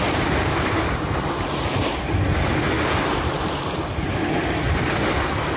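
Sea waves washing in, with wind; the rush rises and falls in slow surges a second or two apart.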